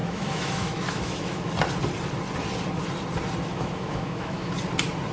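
Steady low background hum in a kitchen, with a couple of faint clicks and knocks as a raw pizza is pulled and settled onto a metal pizza peel, once about one and a half seconds in and again near the end.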